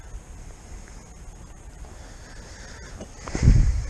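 Low wind rumble on a small action-camera microphone, with a louder low rumble near the end.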